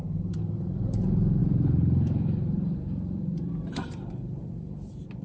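A motor vehicle's engine rumble, heard from inside the car cabin, swelling to a peak about one and a half seconds in and then fading away as it passes. A few light clicks and taps come from a hand pressing a sticker onto the windscreen.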